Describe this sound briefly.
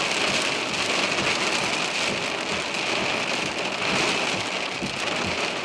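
Heavy, wind-driven thunderstorm downpour: a steady, dense rush of rain falling on a surface, with countless drops ticking through it.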